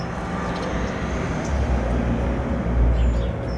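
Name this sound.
sparrow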